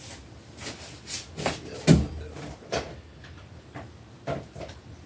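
Hard 3D-printed plastic pieces being handled and set down: a series of light clicks and knocks, with one louder thump about two seconds in.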